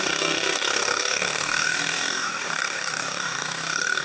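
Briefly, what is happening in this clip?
Small four-stroke dirt bike engine (Yamaha TT-R110) revving in first gear as it pulls away up a rocky climb, rising and falling in pitch.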